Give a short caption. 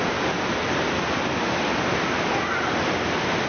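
Cascata delle Marmore waterfall.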